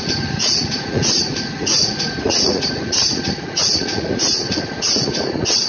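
Automatic band saw blade sharpening machine running, its grinding wheel working the blade one tooth per stroke: a short high-pitched grind repeating evenly, about three strokes every two seconds, over the steady running noise of the machine.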